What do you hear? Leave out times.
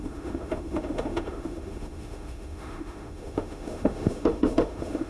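A hand 1/4-inch nut driver turning screws into a refrigerator's sheet-metal rear access panel.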